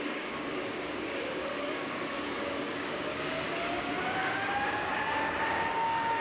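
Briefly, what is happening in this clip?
Boeing 777-200ER's twin turbofan engines spooling up for takeoff.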